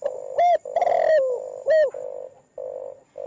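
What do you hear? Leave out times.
Doves cooing: spotted dove, red collared dove and zebra dove calls mixed together, repeated coos over and over.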